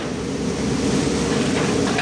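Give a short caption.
Aluminium die-casting machine running with a steady low hum, under a continuous hiss of release-agent spray and steam off the hot open die.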